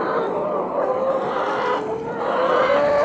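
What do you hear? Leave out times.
A large flock of brown laying hens clucking together in a continuous chorus of many overlapping calls.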